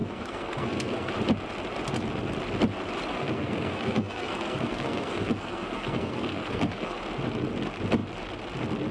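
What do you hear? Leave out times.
Heavy rain mixed with small hail drumming on a car's roof and windscreen, heard from inside the car: a dense, steady patter broken by frequent sharp, irregular hits of stones.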